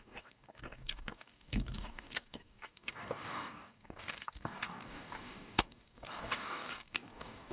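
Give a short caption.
A bear chewing and crunching food: irregular sharp crunches and bites throughout, with a couple of low thumps in between.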